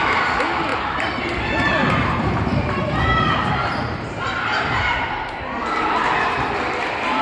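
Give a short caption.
Basketball being dribbled on a gym floor amid players' and spectators' voices echoing in the hall.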